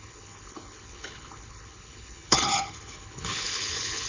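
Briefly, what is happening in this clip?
Raw beef keema going into hot oil and fried onions in an aluminium pressure cooker.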